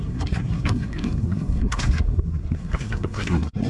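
Outrigger boat's engine running steadily, a low hum, with sharp clicks and rustles from the wet nylon crab net being hauled in over the side. The sound cuts out briefly near the end.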